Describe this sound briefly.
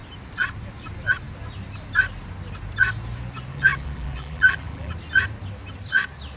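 Helmeted guineafowl calling.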